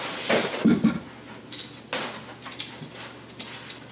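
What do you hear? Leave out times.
Backdrop stand's crossbar rods and upright tube being taken apart and handled: scattered clinks, taps and knocks of the parts.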